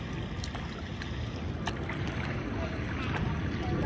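Wind buffeting a phone's microphone, a steady low rumble, with light splashing of pool water and a few short clicks.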